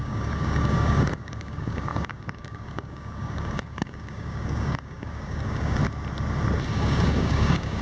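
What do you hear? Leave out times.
Longtail boat engine running under way in a heavy downpour, mixed with rain hitting the water and wind buffeting the microphone. The loudness swells and dips repeatedly.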